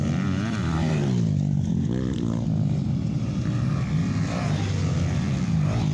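Several motocross bikes racing on a dirt track, their engines revving up and down in pitch as they come through a bend. One bike passes close at the start and another near the end.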